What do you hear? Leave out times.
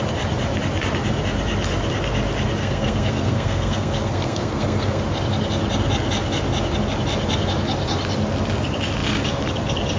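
Mother cat panting in fast, even breaths during labour, between deliveries of her kittens.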